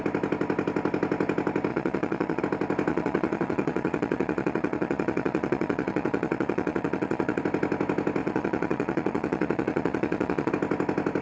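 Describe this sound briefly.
Engine of a river boat running steadily underway, with a rapid, even chugging pulse.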